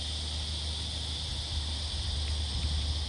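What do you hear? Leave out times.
A steady, high-pitched chorus of insects in the bush, with a low rumble underneath.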